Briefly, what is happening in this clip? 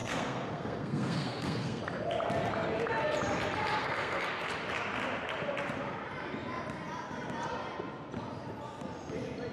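Basketball game in a gymnasium: the ball bouncing on the hardwood floor, with indistinct shouts and chatter from players and spectators echoing through the hall.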